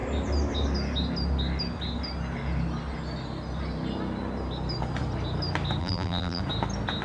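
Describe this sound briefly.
Mallard drakes splashing on the water as they chase and scuffle.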